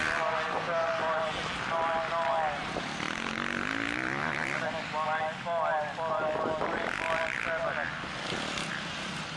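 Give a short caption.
Motocross bikes racing past in waves, their engines rising and falling as each one passes, under a race commentator's voice over the public-address loudspeakers.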